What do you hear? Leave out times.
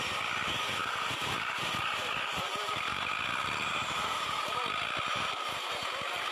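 Off-road 4x4's engine running: a steady, unbroken drone with a whine running through it.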